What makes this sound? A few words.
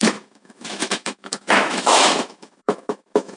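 whiteboard marker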